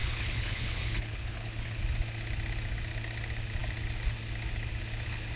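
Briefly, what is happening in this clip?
Outboard motor running steadily at speed, pushing a boat fast along a river, with a high rushing hiss of wind and spray.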